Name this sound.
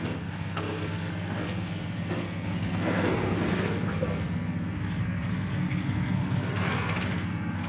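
engine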